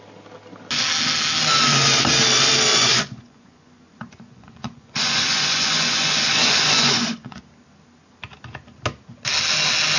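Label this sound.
electric screwdriver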